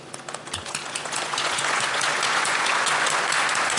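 Large audience applauding: a few scattered claps at first, swelling into full, steady applause within about two seconds.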